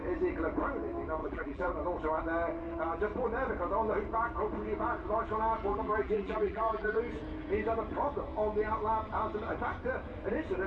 british motor cycle grand prix 2019 ... moto two qualifying one ... and commentary ... copse corner ... lavalier mics clipped to sandwich box ...